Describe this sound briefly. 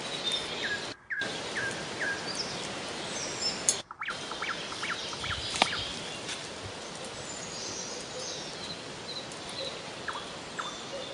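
Forest ambience with scattered bird chirps and calls over a steady outdoor hiss, mixed with close rustling of a cloth bundle and paper being unwrapped and a few sharp knocks of things being set down.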